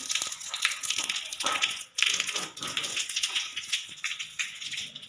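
Water running and splashing onto a wet concrete floor, with irregular splashes throughout.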